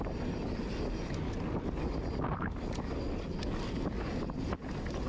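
Wind buffeting a GoPro's microphone as a mountain bike runs fast down a dry dirt trail, with steady tyre rumble and many sharp rattles and clacks from the bike over the bumps.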